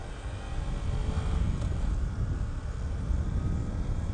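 Riding on a Honda Grom 125 motorcycle: a heavy rumble of wind on the microphone over the small single-cylinder engine, growing louder about a second in as the bike picks up speed.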